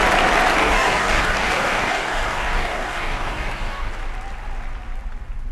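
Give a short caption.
Audience applause on a live jazz recording played from a vinyl record, fading out gradually as the track ends.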